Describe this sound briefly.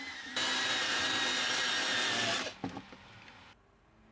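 Power drill running with a steady whine, driving a screw.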